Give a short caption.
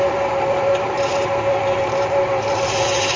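Wood lathe running with a steady hum while a hand-held tool rubs and scrapes against the spinning wooden stool blank.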